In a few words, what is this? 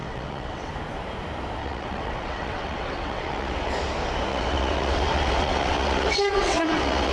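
train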